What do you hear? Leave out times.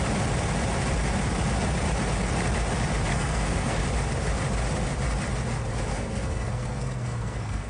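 Inside the cabin of a 2016 Ford Focus RS on track.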